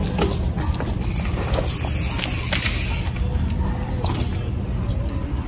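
Mountain bike being ridden: a steady low rumble of wind and tyres with scattered rattles and clicks from the bike.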